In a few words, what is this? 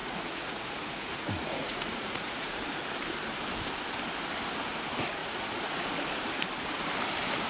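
creek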